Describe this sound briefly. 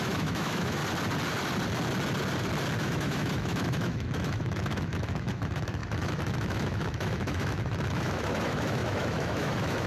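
Fireworks going off in a dense, unbroken barrage of bangs and crackles, loud and steady in level.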